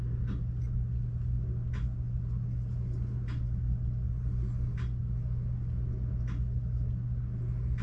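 Steady low background hum, with a few faint light clicks as a paper gasket and a small rubber diaphragm are fitted by hand onto a carburetor's metal side cover.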